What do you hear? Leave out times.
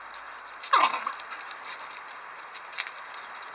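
Two dogs scuffling in play.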